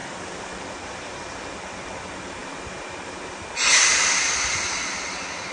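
Sotetsu 9000-series electric train standing at the platform with a steady hum. About three and a half seconds in, a sudden loud hiss of compressed air fades away over about two seconds: the train's air brakes releasing just before it pulls away.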